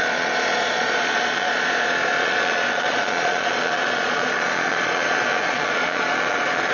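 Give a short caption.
CNC-converted wood lathe running and turning a wooden spindle, the cutter working along it. A steady machine whine runs throughout.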